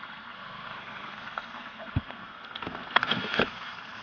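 A few sharp knocks and clicks over a faint steady hiss: one knock near the middle, then a quick cluster of clicks and knocks about a second later.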